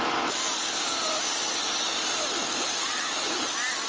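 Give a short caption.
Small right-angle die grinder with a wire cup brush scrubbing the metal end cover of an old electric motor.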